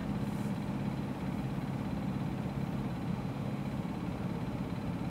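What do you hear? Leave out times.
A steady low hum with a faint even hiss: background room noise.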